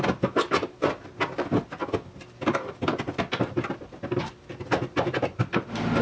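Irregular, rapid crackling and rustling clicks of a hand rummaging through loose rust flakes and debris inside the rotted rear fender cavity of a 1972 Triumph GT6. The clicking stops near the end, leaving a low steady hum.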